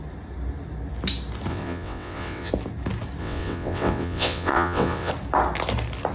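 Metal potato masher knocking and scraping against a stainless steel bowl as boiled potatoes are mashed into flour to make a dough. The knocks are irregular, coming faster and louder from about halfway through.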